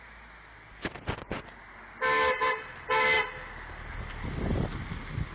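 A car horn sounding two short blasts in quick succession, about two seconds in. A low rumble follows and grows louder toward the end.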